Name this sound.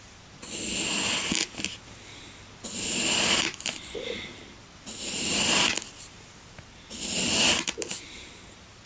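kinetic sand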